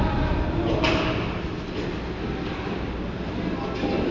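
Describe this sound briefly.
Indoor ice rink ambience.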